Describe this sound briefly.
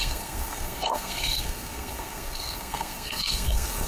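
Hands splashing and rinsing in seawater over the side of a small boat: irregular small splashes and drips.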